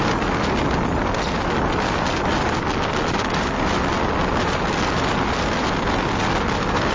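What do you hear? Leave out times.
Mumbai suburban local train (electric multiple unit) running steadily along the track, its rumble and rail clatter mixed with strong wind buffeting the microphone at an open door.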